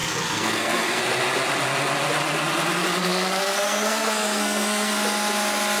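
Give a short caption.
Race car engine accelerating hard.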